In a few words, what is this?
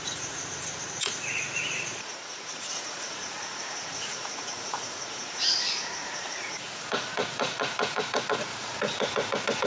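knocking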